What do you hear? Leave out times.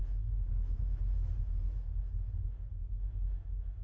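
Deep, steady bass rumble from an SVS SB-3000 subwoofer playing a film soundtrack at high volume, with little above the low bass.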